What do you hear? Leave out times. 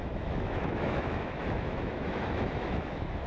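Loud, steady wind rushing over the microphone of a camera worn by a paraglider pilot in flight.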